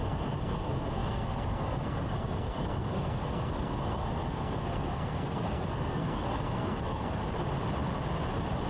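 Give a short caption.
Renault Clio 182 lapping at speed: steady wind rush buffeting the roof-mounted camera, over muffled engine and tyre noise, with no distinct gear changes.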